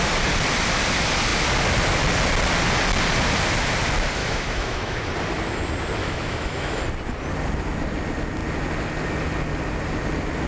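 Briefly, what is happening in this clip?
Airflow rushing over a camera mounted on a Diamond 1800 aircraft in flight.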